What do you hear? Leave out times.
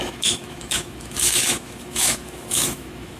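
Close-up eating sounds: irregular chewing, crunching and wet mouth clicks as a person eats pork larb with raw fresh vegetables and sticky rice by hand, with a few longer stretches of chewing.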